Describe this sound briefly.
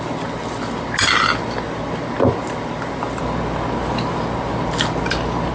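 Eating at a table: scattered sharp clinks and taps of a bowl and utensils, about a dozen spread unevenly, with chewing between them.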